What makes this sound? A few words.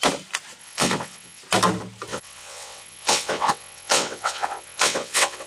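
wood chopping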